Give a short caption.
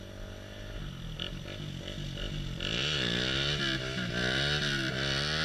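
Dirt bike engine idling.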